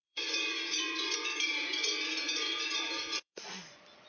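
Metal livestock bells clanging continuously, as on goats grazing on an alpine pasture, starting sharply just after a moment of silence. They cut off abruptly near the end, and a brief, quieter, different sound follows.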